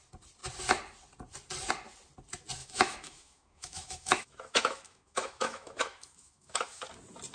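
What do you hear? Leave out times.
Kitchen tap running into a stainless-steel sink as green onions are rinsed under the stream.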